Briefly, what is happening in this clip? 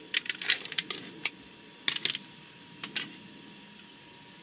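Plastic clicks and crinkles of food packaging being handled: a cream cheese tub opened and its foil seal peeled.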